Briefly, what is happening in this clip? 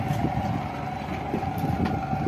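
Outboard motor of a small boat running with a steady hum as the boat moves off from the raft.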